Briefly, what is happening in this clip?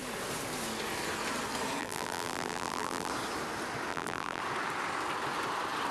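A bus's engine running close by.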